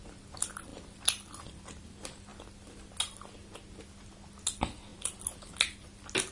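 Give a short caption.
Close-up mouth sounds of someone chewing and biting a homemade egg roll: small sharp clicks and smacks at an uneven pace, over a faint steady hum.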